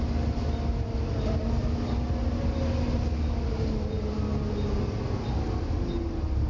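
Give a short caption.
Volvo B7TL double-decker bus under way, heard from the upper deck: a steady diesel rumble with whining tones that rise and fall with road speed.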